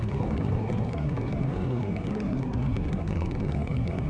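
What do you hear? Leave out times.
Loud, steady engine and wind noise from aboard an aircraft in flight, with a constant high whine over it.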